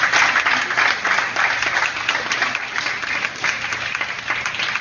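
Audience applauding, a dense patter of many hands clapping that thins out and fades toward the end.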